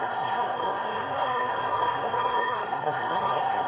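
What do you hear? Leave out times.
Electric motor of a gemstone grinding machine running with a steady whine, its wheel spinning while an agate ring stone is held against it.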